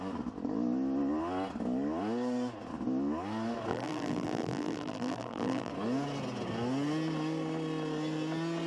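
A 250 cc two-stroke enduro motorcycle being ridden, its engine revving up and down repeatedly with the throttle. Near the end it holds a steady high rev.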